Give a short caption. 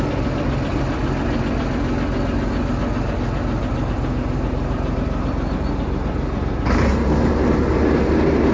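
Scania P 93HL truck's diesel engine idling steadily, its sound changing abruptly several times.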